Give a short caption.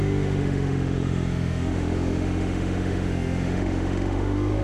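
Husqvarna Vitpilen 401's single-cylinder four-stroke engine on the move, its pitch climbing through each gear and dropping back at every shift.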